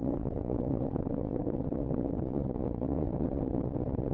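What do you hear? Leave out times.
Motorcycle engine heard from the rider's own bike, running steadily under wind rushing over the microphone.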